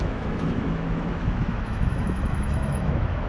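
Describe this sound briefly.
Steady wind and rolling noise on the microphone of a camera mounted on a moving bicycle, with a few light clicks scattered through it.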